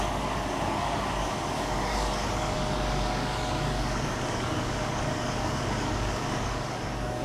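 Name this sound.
gas torch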